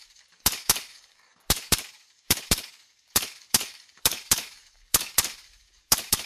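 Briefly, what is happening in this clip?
Suppressed rifle shots through a Huxwrx Ventum 556 flow-through suppressor.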